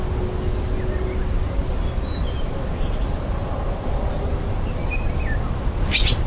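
A few faint, short bird chirps, then about six seconds in a brief, sharp flurry as a barn swallow flutters off its mud nest.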